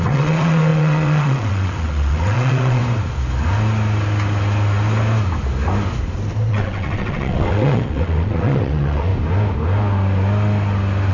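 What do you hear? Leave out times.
Jetboat engine revving hard under load, its pitch swinging up and down again and again while towing a stranded jetboat off the bank by a rope.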